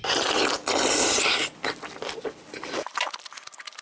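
Close-miked eating sounds of a man chewing a raw oyster. A loud, noisy stretch of mouth noise in the first second or two gives way to quiet, wet chewing clicks on the firm oyster flesh.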